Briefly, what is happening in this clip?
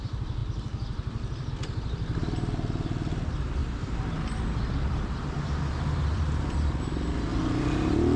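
Motor vehicle engine running with a steady low pulsing.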